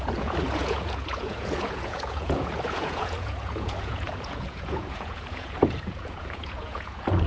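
Kayak paddling on calm water: paddle blades dipping and water splashing and trickling around the plastic hull, over a low wind rumble on the microphone. A sharp knock comes about five and a half seconds in, and a couple of thumps near the end.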